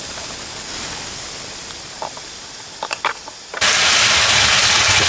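Chicken pieces frying in butter and cooking oil in a pan: a faint sizzle with a few light crackles, then a sudden jump to much louder, dense sizzling about three and a half seconds in.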